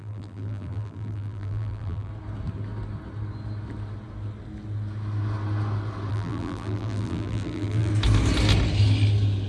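Poma high-speed quad chairlift passing a tower: a steady low hum from the moving haul rope, with a rumbling clatter that builds and peaks about eight seconds in as the chair's grip rolls over the tower's sheave wheels, then fades.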